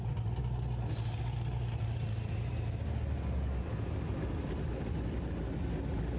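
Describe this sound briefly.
Engines of classic cars and trucks running as they drive past at low speed, a steady low drone.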